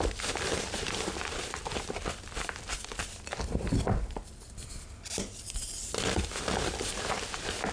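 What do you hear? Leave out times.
Blocks of gym chalk crushed and crumbled by hand into loose chalk powder: crunching with many small crackles, coming in bursts with brief pauses, and a few soft low thuds.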